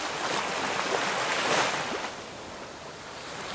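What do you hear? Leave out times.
Ocean surf.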